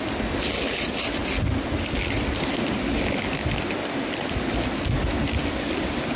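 Plastic film wrapper of a convenience-store rice ball crinkling and tearing as it is opened by hand: a loud burst of crinkling about half a second in, then scattered lighter crackles.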